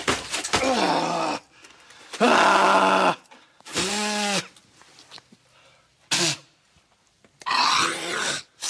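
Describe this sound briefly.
Rusted exhaust being worked loose under a car.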